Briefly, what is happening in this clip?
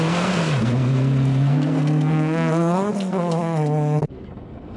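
Renault Clio F2000-class rally car engine revving hard as the car passes on gravel, its pitch rising and falling through gear changes.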